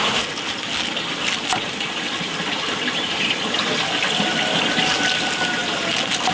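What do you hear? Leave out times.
Steady rush of flowing water, with a few sharp knocks of a knife on a wooden cutting board as pineapple is sliced.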